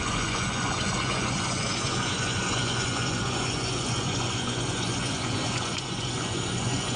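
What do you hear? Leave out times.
Small circulation pump running steadily while water gushes and bubbles through tubes into a plastic tank, with a low hum under the noise of the water.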